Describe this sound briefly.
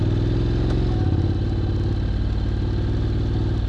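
Honda X-ADV 750's parallel-twin engine through an SC-Project titanium slip-on exhaust, riding at low town speed.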